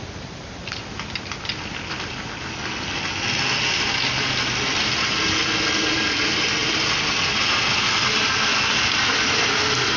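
Model train, a CC 72001 diesel locomotive pulling coaches, setting off on its track: a few light clicks, then a steady rolling rattle of wheels on rail that builds over about a second and keeps on.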